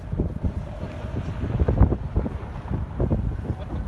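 Wind rumbling on the microphone outdoors, with scattered short knocks and thumps, the loudest about halfway through.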